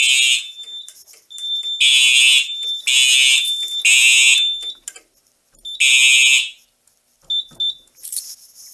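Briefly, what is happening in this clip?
Fire alarm horns sounding in the temporal-three evacuation pattern driven by a Simplex 4010 panel in alarm from a pull station.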